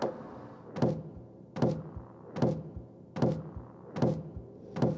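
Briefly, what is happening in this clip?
Percussion in the dance score.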